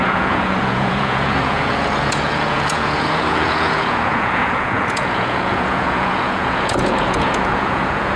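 Steady low engine hum that shifts slightly in pitch, broken by a few sharp clicks and a louder cluster of knocks about six and a half seconds in.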